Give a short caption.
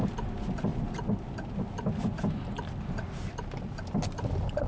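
Inside a car driving slowly: a steady low engine and road rumble, with tyre hiss and light patter from a wet road.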